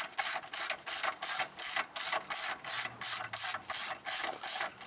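Hand socket ratchet clicking in quick, even back-and-forth strokes, about three a second, as it runs a dogbone mount bolt down to sit flush, snugged but not yet torqued.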